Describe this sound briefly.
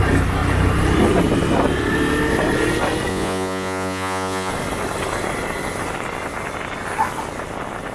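A Honda CG 125 Titan's single-cylinder engine running as the motorcycle rides a dirt road.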